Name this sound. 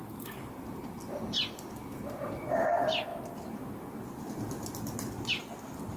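bird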